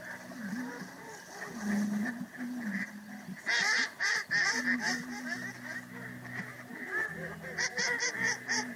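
A large flock of geese calling, a dense chorus of overlapping honks. Bursts of loud, rapid honking come about three and a half seconds in and again near the end.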